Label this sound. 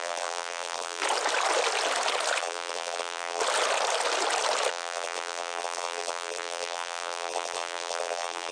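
stream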